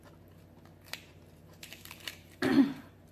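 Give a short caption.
Crisp iceberg lettuce being bitten and chewed close to the microphone.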